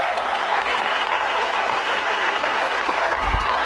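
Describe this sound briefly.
Large audience applauding loudly and steadily at the close of a speech.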